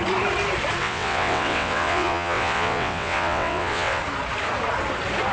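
Hubbub of a crowd, many voices talking and calling over one another, above a steady rushing noise.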